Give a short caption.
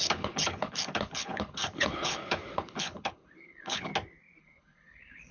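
Socket ratchet clicking in quick runs of strokes as bolts in the engine bay are worked, with short pauses between runs.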